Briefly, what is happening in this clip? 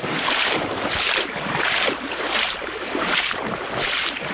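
Footsteps splashing through shallow water.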